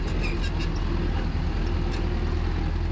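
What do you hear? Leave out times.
Old tractor engine running at steady revs while the tractor is driven, heard from inside its open cab.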